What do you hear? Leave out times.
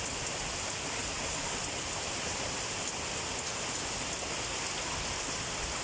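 Heavy rain falling steadily on banana plants and trees as an even, unbroken hiss.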